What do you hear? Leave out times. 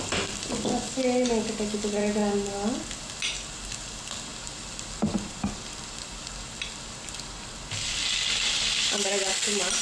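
Grated garlic sizzling in olive oil in a non-stick frying pan, with a wooden spoon clicking and scraping against the pan as it is stirred.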